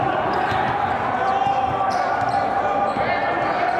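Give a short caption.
Basketballs bouncing on a hardwood gym floor with players' voices echoing in a large hall.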